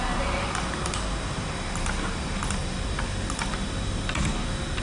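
Typing on a computer keyboard: a string of faint, irregular keystrokes, with one louder key click a little over four seconds in.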